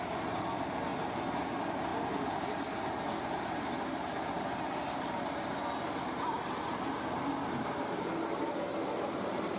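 Small electric motors of a homemade cardboard toy combine harvester running steadily, a dense, even whirring noise.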